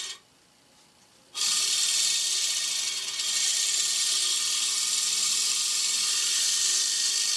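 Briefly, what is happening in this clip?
Small homemade electric motor, the prototype model dynamo run as a motor, spinning fast with a steady high-pitched whir and buzz from its brass shim-stock brushes on the commutator.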